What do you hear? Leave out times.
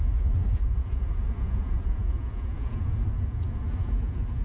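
2022 Honda Fit e:HEV hybrid hatchback cruising on a country road: a steady low rumble of tyre and road noise.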